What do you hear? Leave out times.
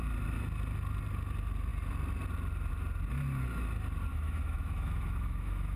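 Onboard sound of a Moto3 racing motorcycle riding at low speed: a steady low rumble of engine and wind on the camera's microphone, with a few short rises in engine pitch.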